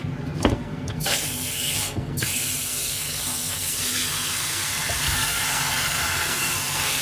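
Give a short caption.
Kitchen tap running into a stainless steel bowl as sardines are rinsed by hand.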